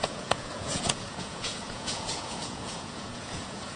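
A red fox eating sardines from a small metal dish: a handful of faint, short clicks and licks as its mouth works at the bowl, mostly in the first couple of seconds.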